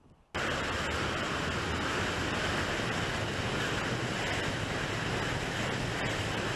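Loud, steady wind rush on the microphone of a camera riding on a Cravallo SL flying-wing glider in flight. It cuts in abruptly about half a second in.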